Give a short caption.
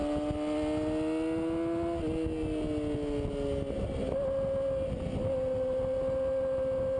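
Inline-four sport-bike engine pulling hard at high revs, heard from the bike itself.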